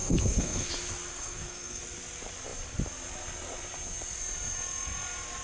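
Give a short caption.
CopterX 450SE electric RC helicopter with an ARC 3700 brushless motor spooling up.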